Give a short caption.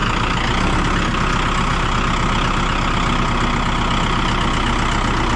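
Compact tractor's diesel engine running steadily while the tractor is put in gear and driven.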